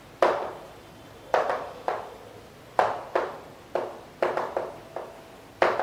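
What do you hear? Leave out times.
Chalk striking and scraping on a blackboard as words are written: about a dozen short, sharp strokes at uneven intervals, each fading quickly.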